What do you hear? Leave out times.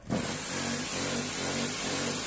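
After a short noise and a moment of quiet.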